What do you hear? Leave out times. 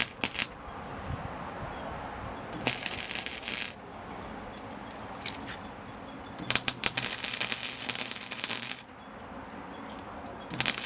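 MIG welder crackling in short bursts as patches are stitch-welded into a steel truck tailgate.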